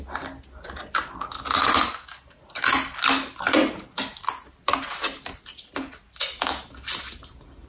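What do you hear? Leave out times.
Close-miked crunching of braised crab shell.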